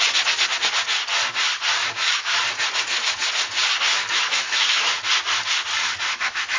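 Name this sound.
sanding sponge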